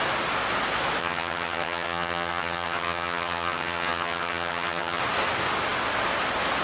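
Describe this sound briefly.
Heavy rain falling steadily, an even hiss that does not let up.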